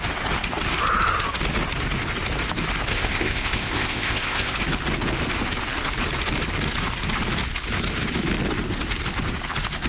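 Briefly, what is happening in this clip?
Riding noise from a mountain bike on a snowy forest trail: wind rushing over the action camera's microphone with a steady low rumble, and the crackle and rattle of the bike going over the ground.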